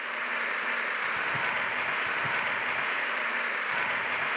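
Audience applause, fading in quickly and then holding steady.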